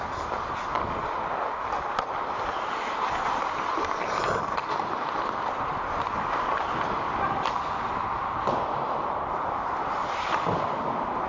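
Ice hockey play heard up close: skate blades scraping and carving on the ice over a steady rushing noise, with sharp clacks of sticks and puck every second or few, the loudest about eight and a half and ten and a half seconds in.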